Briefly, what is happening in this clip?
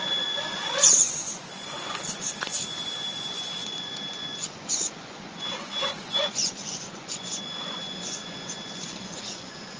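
Traxxas Summit RC rock crawler's electric drivetrain crawling slowly over wooden planks: a faint steady high whine with a few short scrapes and knocks.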